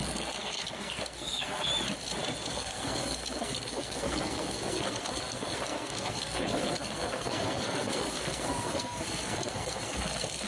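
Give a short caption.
Bicycles racing in a pack, heard from a camera mounted on one of them: steady wind rumble on the microphone over the whir of tyres and drivetrains.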